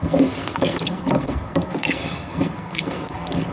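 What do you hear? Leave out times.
Water running from a water butt's newly fitted tap into a plastic bucket, flushing out plastic shavings from the freshly drilled tap hole.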